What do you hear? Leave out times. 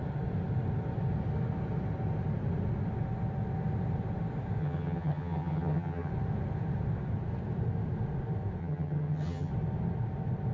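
Heavy truck's diesel engine and road noise heard from inside the cab while cruising on the highway, a steady loud low rumble with a faint steady whine.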